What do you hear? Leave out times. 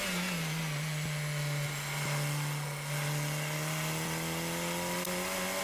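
KTM X-Bow race car engine under hard acceleration, heard from inside the open cockpit.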